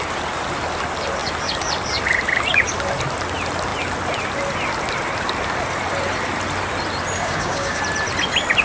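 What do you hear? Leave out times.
Forest ambience: a steady rush of running water.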